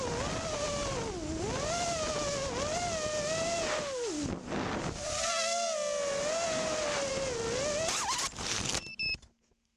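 X210 FPV quadcopter's brushless motors and propellers whining close to the onboard camera, the pitch rising and falling with the throttle and dropping sharply about halfway through. Near the end a few knocks as it hits the ground, then the motors stop suddenly.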